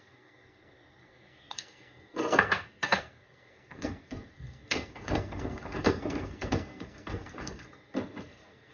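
A metal slotted turner scraping and stirring thick tomato-cheese sauce in a pan, as repeated irregular scrapes and knocks. It is preceded by a few loud clattering knocks about two and a half seconds in.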